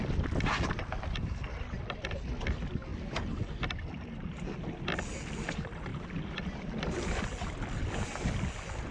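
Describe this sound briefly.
Finn dinghy under sail: wind buffeting the microphone over water washing along the hull, with scattered sharp clicks and knocks throughout.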